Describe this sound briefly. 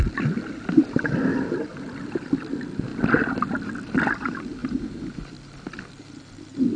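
Muffled underwater sound from a camera held just below the water's surface: continuous sloshing water noise with irregular clicks and a few heavier thuds.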